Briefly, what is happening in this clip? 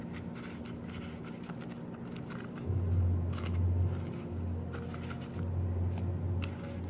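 Banana leaves being handled and folded around dough balls: light rustling, crinkling and small clicks over a steady low hum.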